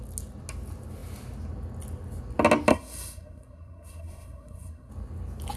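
Spoon clicking and scraping against a plate, a few light strokes near the start and again near the end, with one short, loud vocal sound from the eater about two and a half seconds in.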